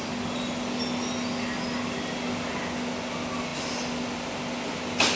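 BTS Skytrain train standing at a station platform: a steady electrical hum over a noisy rumble, with one sharp click about four and a half seconds in.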